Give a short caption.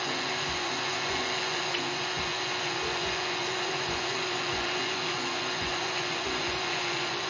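Small personal blender's motor running at a steady speed, its blades puréeing fresh peppers, onion, garlic and spices into a paste. A steady whine with one clear hum-like tone and no pauses.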